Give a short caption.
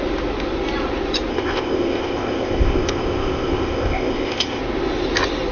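Old Weller soldering gun humming steadily while it heats a fluxed copper fitting on a brass tube, with a few faint ticks.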